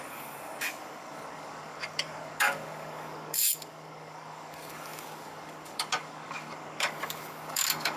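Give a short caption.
Wrench on a car's lower control arm bolt: irregular ratcheting clicks and clinks of steel tools on the suspension.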